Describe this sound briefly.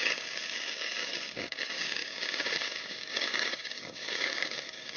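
Stick (shielded metal arc) welding: the electrode's arc crackling and sizzling steadily as a bead is run on steel.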